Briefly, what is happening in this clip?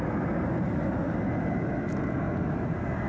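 Boeing 747's four jet engines at takeoff thrust during the takeoff roll.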